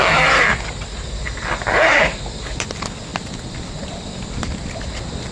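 Plastic photocard binder sleeves being handled: two short bursts of plastic rustling in the first half, then a few light, sharp clicks and taps of plastic.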